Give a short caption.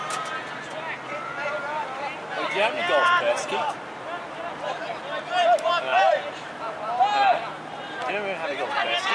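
Shouts and calls from players out on a football field.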